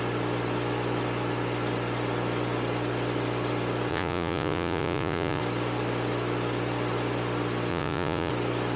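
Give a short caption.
Steady electric machine hum with an even whir, with a few faint clicks from a hand screwdriver turning small carburetor screws.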